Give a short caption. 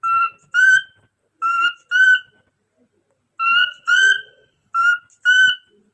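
Cockatiel calling: short, slightly rising whistled calls in quick pairs and threes, repeated over and over with brief silences between.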